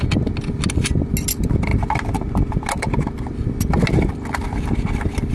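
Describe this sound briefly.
Metal clinks and scrapes of a spanner and hands on the steel gearbox filter housing of a Kirovets K-704 tractor as it is unscrewed to drain the gearbox oil.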